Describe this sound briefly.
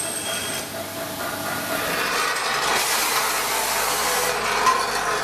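Automatic pipe chamfering, drilling and tapping machine running: its vibratory bowl feeder gives a steady buzz while steel pipe blanks rattle along the feeder track.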